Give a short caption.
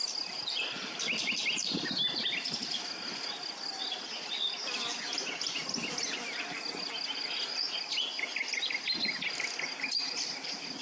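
Outdoor birdsong: small birds chirping and trilling again and again, over a steady thin high tone.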